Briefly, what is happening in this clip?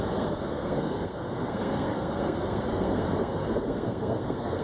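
Ocean surf breaking and washing over a stony beach: a steady, even rush of water noise.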